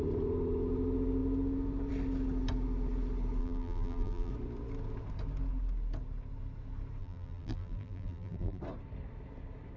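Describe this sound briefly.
Jeep Wrangler driving a muddy, rutted dirt trail.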